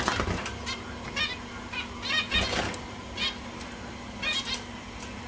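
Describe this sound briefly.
Zebra finches calling.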